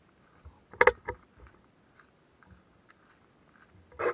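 Handling noise from a muzzleloading rifle with a camera mounted on it, carried through the bush: scattered light ticks, a sharp knock about a second in followed by a smaller one, and a short scuff near the end.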